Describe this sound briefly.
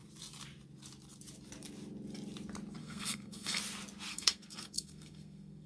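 Polymer banknotes and a plastic binder envelope crinkling and rustling in short irregular bursts as the cash is handled and tucked into the envelope, with a faint low steady hum underneath.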